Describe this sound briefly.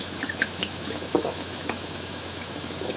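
A man chugging beer straight from a 40 oz glass bottle: faint gulping and swallowing with small, irregular wet clicks.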